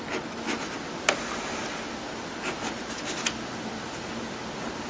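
Fine-line pen scratching over sketchbook paper in short, scattered strokes, with one sharp tick about a second in. A faint steady hum lies underneath.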